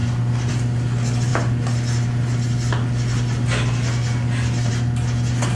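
Red felt-tip marker dabbing dots onto chart paper: short scratchy squeaks about two a second, with an occasional sharp tick of the tip on the paper, over a steady low hum.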